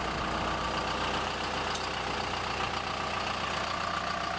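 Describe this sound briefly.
John Deere 160D LC excavator's diesel engine running steadily, heard close to the machine.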